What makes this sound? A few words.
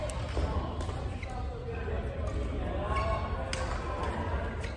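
badminton racket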